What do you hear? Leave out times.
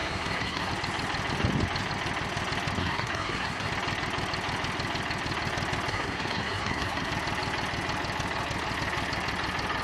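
Steyr 540 tractor's diesel engine idling steadily soon after a cold start in freezing weather.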